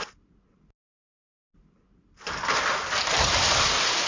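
Lego bricks clattering and tumbling as a model collapses: a dense clatter that dies away just after the start, then after about two seconds of silence starts again and runs for about two seconds.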